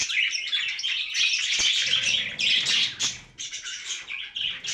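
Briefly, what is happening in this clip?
A flock of budgerigars chattering and chirping without a break, many high calls overlapping, growing denser in a few louder stretches.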